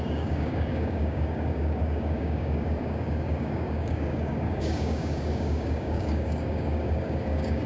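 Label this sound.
train horn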